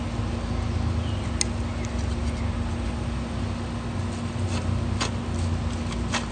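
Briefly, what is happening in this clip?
Maple wood fire burning in a small metal hobo stove: a steady low rush with scattered sharp crackles and pops at irregular intervals.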